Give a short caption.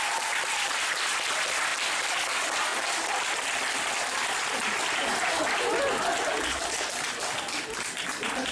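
Theatre audience applauding, a dense, steady clapping that carries on throughout.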